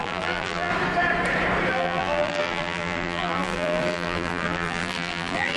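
Ice hockey rink ambience: spectators talking in fragments, with occasional sharp clacks of sticks and puck on the ice over a steady low hum.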